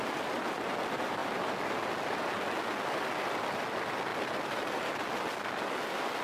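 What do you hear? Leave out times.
Longboard wheels rolling fast on asphalt with wind rushing past, a steady even noise with no breaks.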